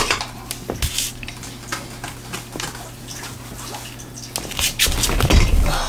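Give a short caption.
Knocks and clatters from a newly assembled Secretlab Omega gaming chair being handled and set upright.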